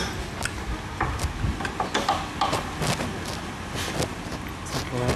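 Motorcycle front brake caliper being handled and fitted back over the brake disc: a series of light metal clicks and clinks, about a dozen irregular ones.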